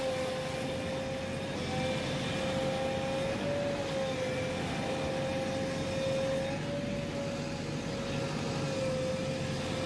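JCB backhoe loader's diesel engine running steadily with a whine that wavers slightly in pitch, over the rush of water churned up as the machine works in the river.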